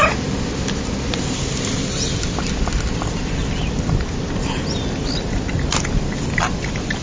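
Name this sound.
cat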